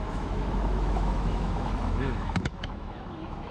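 A car passing by on the street, a low engine and tyre rumble that cuts off suddenly a little under two and a half seconds in, followed by a few sharp clicks.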